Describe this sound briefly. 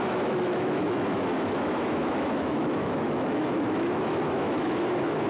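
A pack of race cars lapping a dirt oval, their engines running together in a steady loud drone. The pitch slowly rises and falls as the cars come off and into the turns.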